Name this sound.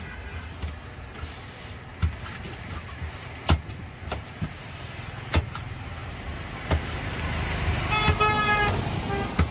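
traffic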